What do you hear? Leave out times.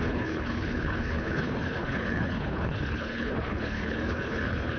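Can-Am Renegade ATV engine running under way, its revs rising and falling again and again as the throttle is opened and eased off, over steady wind and trail noise.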